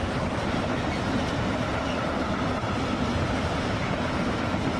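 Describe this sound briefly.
Freight train passing.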